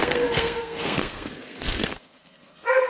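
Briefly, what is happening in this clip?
Hunting hounds bawling on a bear track.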